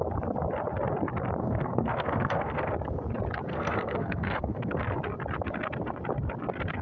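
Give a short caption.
Wind buffeting a phone's microphone at the water's edge: a steady noise with rapid crackle.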